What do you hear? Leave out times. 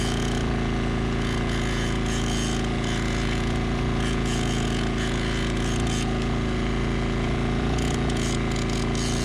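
Outboard motor running steadily.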